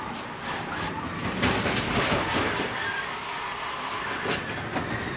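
In-car audio from a NASCAR Nationwide Series stock car at racing speed: loud engine and chassis rattle, with a few sharp clicks.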